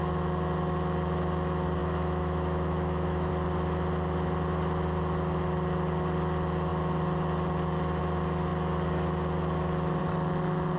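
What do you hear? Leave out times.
Light aircraft engine and propeller running steadily in flight.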